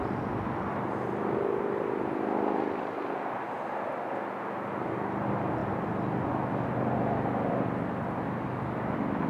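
A steady engine drone with a low, layered hum that swells and fades a little.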